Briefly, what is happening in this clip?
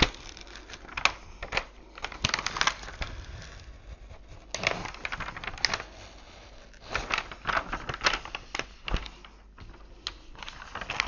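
Protective cover film being peeled back from a sticky diamond painting canvas, crackling and rustling in irregular bursts as it comes away from the adhesive.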